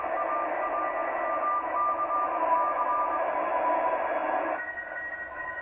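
ICOM IC-R8500 communications receiver in USB mode on the 30-metre amateur band, playing Morse code: a beeping tone keyed on and off over a hiss of band noise, with fainter tones of other stations at higher pitches. The main keying stops about three seconds in, and the noise falls away about a second later.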